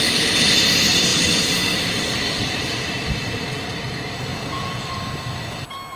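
SA135 diesel multiple unit running past and away over the rails, its engine and wheel noise with a steady high whine slowly fading. It cuts off abruptly about six seconds in, leaving quieter outdoor sound.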